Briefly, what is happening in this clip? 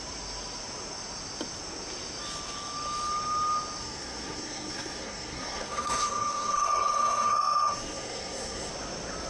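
Garnet pitta giving long, drawn-out single whistles, four in all, the last two the loudest and clearest, over a steady high drone of forest insects. A few sharp clicks.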